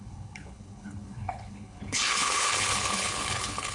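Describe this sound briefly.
Onion and coconut paste frying in hot oil in a stainless steel pot. Faint crackles come first.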